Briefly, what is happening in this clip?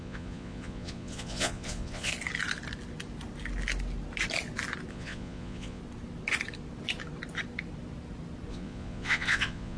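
Eggs cracked against a glass bowl.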